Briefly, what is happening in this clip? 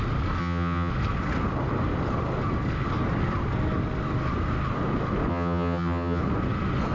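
A motorcycle being ridden at a steady speed: its engine runs evenly under heavy wind and road noise, and a faint whine rises slowly in pitch over the first two-thirds.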